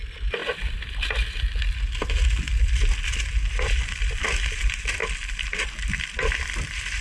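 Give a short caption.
Wind rumble on the microphone.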